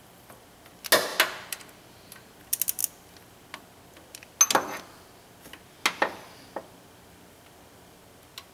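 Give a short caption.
Hand tools working a water pump's bolts down to 78 inch-pounds, as a ratchet and a click-type torque wrench are used. The sound is irregular sharp clicks and metal clinks, some single and some in small clusters.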